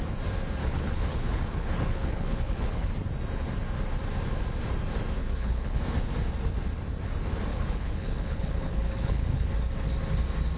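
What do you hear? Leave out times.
Steady low rumble with a constant hum from an oil tanker's machinery, under wind buffeting the microphone.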